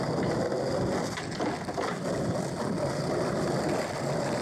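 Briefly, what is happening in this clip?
Skateboard wheels rolling over rough asphalt.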